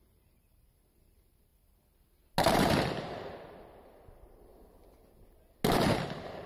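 Two single shots from a 5.56 mm Beryl assault rifle, a little over three seconds apart, each a sharp crack trailing off over about a second.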